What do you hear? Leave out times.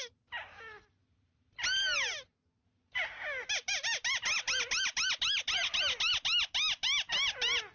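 Lure recording of white-browed crake calls.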